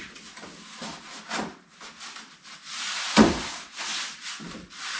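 Pink rigid foam insulation panels scraping against a wooden subfloor frame as they are pressed into a snug fit, in a series of short rubbing strokes. One louder thump about three and a half seconds in, with a knock at the very start.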